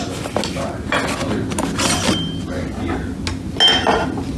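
Hand tools knocking and clinking lightly as they are handled in a fabric tool backpack's pockets and on the bench: a few scattered clicks, with the loudest, a quick pair with a brief ring, about four seconds in.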